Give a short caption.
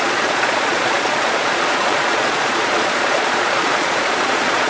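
Shallow rocky stream running over small cascades between boulders: a steady, even rush and splash of water.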